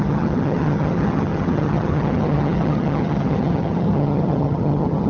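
Steady low rush of sea and wind, even throughout with no distinct splashes or calls.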